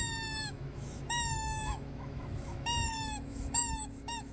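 Orange rubber chicken-leg squeaky dog toy squeezed by hand, giving about six squeaks. The first are long, steady squeals, each dipping in pitch as it ends; they come shorter and quicker near the end.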